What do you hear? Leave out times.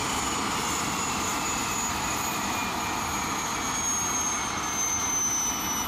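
English Electric Lightning's twin Rolls-Royce Avon turbojets spooling down. A high turbine whine falls steadily in pitch while the jet noise fades.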